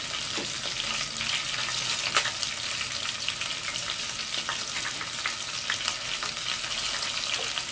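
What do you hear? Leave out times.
Chicken pieces deep-frying in oil in a metal pot: a steady sizzle with scattered pops and crackles.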